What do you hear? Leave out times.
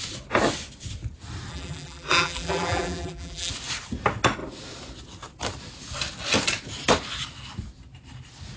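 Sheets of heavy cotton printmaking paper (BFK Rives) being handled and folded in half on a wooden table: irregular rustling, rubbing and sliding of the stiff paper under the hands.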